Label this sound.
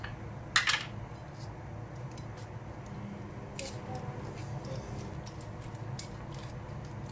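fork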